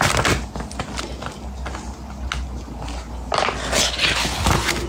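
Large printed paper pages being turned and handled, the paper rustling and crackling in two bursts: one right at the start and another from about three and a half seconds in.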